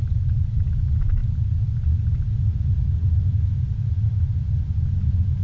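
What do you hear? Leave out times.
Steady low rumble of a car's engine and tyres heard from inside the cabin while driving on a paved street.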